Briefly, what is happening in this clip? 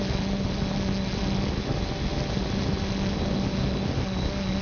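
3DR Solo quadcopter's four brushless electric motors and propellers humming steadily in flight, heard from the camera slung under the drone, over a constant noisy rush.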